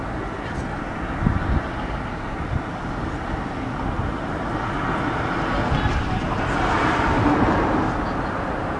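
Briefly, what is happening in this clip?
Outdoor street ambience at a tram stop.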